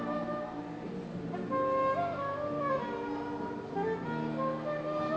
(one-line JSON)
{"title": "Shopping Aricanduva - Avenida Aricanduva - Jardim Marilia, São Paulo - SP, Brasil - Saxofonista e Baixista em um café", "date": "2019-04-06 19:21:00", "description": "Gravação de um saxofonista e um baixista feita de frente a um café no Shopping Leste Aricanduva durante o dia 06/04/2019 das 19:21 às 19:33.\nGravador: Tascam DR-40\nMicrofones: Internos do gravador, abertos em 180º", "latitude": "-23.57", "longitude": "-46.50", "altitude": "757", "timezone": "America/Sao_Paulo"}